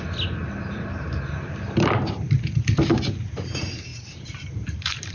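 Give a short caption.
Several sharp clinks and knocks of glass or ceramic kitchenware being handled.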